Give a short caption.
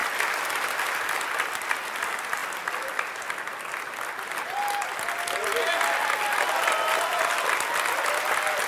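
Large audience applauding steadily after the reveal of a new chip, with a few voices heard among the clapping.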